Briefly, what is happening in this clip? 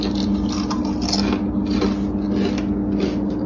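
Potato chips rustling and crunching as a hand rummages in a cardboard chip can, a series of short crisp crackles, over a steady low hum.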